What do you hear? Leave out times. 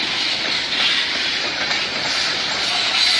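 Freight cars of a passing CP freight train: steady rumble and clatter of steel wheels over the rails.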